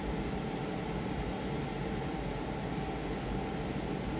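Steady background hum and hiss with no distinct events, like a room's ventilation or air-conditioning running.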